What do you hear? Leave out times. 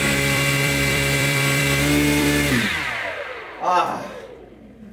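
A small electric motor running with a steady whine under power.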